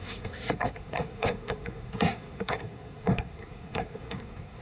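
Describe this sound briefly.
Embroidery needle and wool thread worked through cloth in a hoop.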